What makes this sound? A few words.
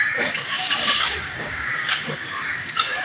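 crow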